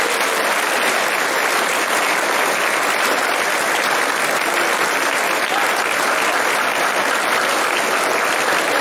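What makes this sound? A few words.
applause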